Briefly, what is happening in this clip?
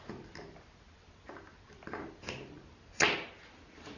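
Hand wire cutters snipping through thin wires of a remote-start bypass harness: a series of sharp snips at uneven intervals.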